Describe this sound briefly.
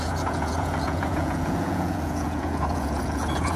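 Heavy diesel engine of a construction machine running steadily with a low, even hum.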